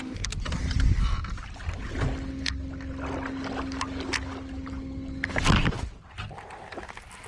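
Sounds of fishing from a boat: rod and reel handling with several sharp clicks over a steady hum, and one louder rushing burst about six seconds in.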